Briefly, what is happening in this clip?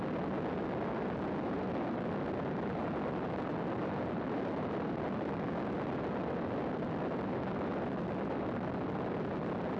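Steady, loud rush of airflow on the microphone mixed with the drone of a Mooney M20C light plane's engine in cruise flight.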